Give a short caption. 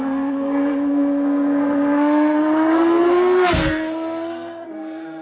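Kawasaki Ninja ZX-10R superbike's inline-four engine accelerating toward the microphone, its note climbing steadily.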